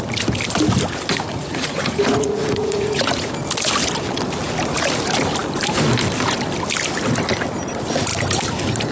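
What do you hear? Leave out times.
Handling noise on a fishing kayak: gear knocking and clicking against the hull over a low wash of water and wind.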